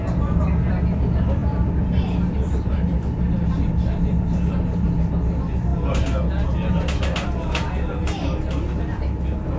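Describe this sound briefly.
Commuter train running, heard from inside the carriage.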